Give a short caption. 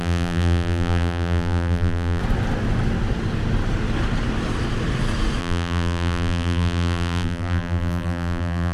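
Wind rumbling on the microphone, swelling and easing, over a steady low hum.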